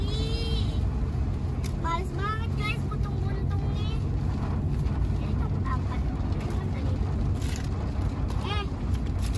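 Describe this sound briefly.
Steady low rumble of a car's engine and road noise, heard from inside the cabin, with intermittent crinkling and rustling of plastic toy wrappers being torn open and handled.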